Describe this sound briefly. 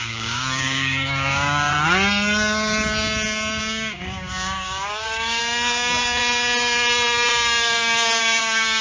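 RC speed boat's 40cc two-stroke engine running hard, its pitch climbing and falling over and over as the throttle is opened and chopped, with several sudden short drops.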